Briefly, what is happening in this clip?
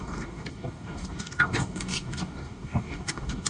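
Close-miked eating sounds: wet chewing, lip smacks and slurps of spicy chili-oil broth taken from a spoon, making many irregular clicking mouth noises.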